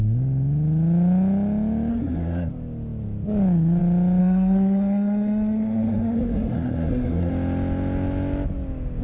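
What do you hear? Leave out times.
Alfa Romeo GTV6's 2.5-litre V6 heard close at the exhaust, accelerating hard through the gears.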